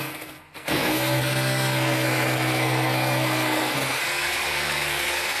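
Corded electric drill drilling into the tiled wall. It gives a short burst, stops briefly about half a second in, then runs steadily for about six seconds before stopping near the end.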